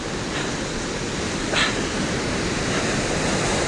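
Ocean surf washing and breaking close in over a rocky shore, with wind buffeting the microphone. The surf grows a little louder in the second half as a wave breaks, and a short sharper hiss stands out about two seconds in.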